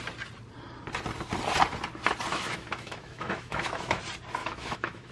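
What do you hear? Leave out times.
Paper rustling and crinkling in irregular bursts, with small taps, as sheets of paper and a folded printed card are slid out of a paper envelope and unfolded on a table.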